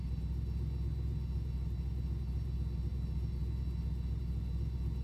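LS V8 engine of a truck idling steadily, a loud, even low rumble.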